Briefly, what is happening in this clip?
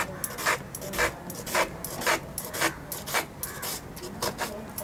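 Small kitchen knife slicing a red onion on a wooden cutting board.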